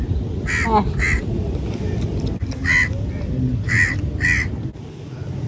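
A bird calling repeatedly: five short, harsh calls in two bunches, over a steady low background rush.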